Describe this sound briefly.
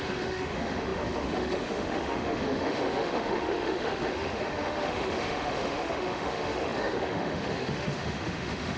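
Freight train cars rolling past close by, tank cars giving way to covered hoppers, their wheels clacking steadily over the rails. The noise is loud and even throughout.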